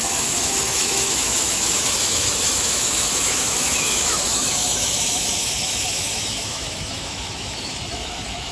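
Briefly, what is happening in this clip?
Water jets of a plaza fountain splashing into the basin: a steady hiss of falling water over a low background rumble.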